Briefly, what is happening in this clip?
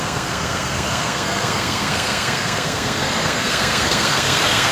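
Steady outdoor hiss of a snow-covered street.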